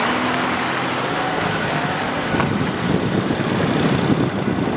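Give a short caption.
Vehicle driving noise with wind rumbling on the microphone.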